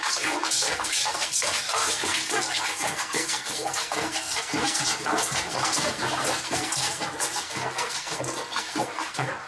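Water sloshing and splashing in a sink basin as a cat moves about in it, with many small irregular splashes.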